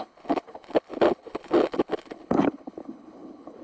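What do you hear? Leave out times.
Kitchen clatter of a stainless-steel kettle and a plastic gallon water jug being handled on a gas stove.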